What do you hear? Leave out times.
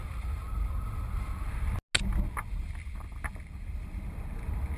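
Wind buffeting the microphone of a camera carried aloft on a kite: a steady low rumble that swells and eases, with a few light clicks.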